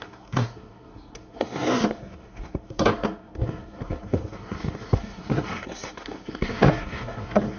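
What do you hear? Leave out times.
Cardboard shipping case being opened and unpacked: irregular scraping, rustling and knocks of cardboard flaps and packed boxes.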